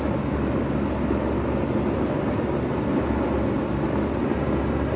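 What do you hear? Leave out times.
2002 Bard 3-ton wall-hung heat pump running steadily in cooling mode: compressor hum and condenser fan air rush.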